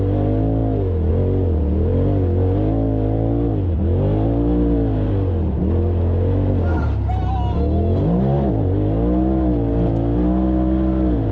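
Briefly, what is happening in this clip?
Polaris RZR side-by-side engine running at trail speed, its pitch rising and falling again and again as the throttle is worked.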